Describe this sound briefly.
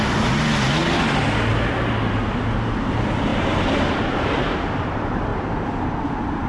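Street traffic: a low car engine rumble.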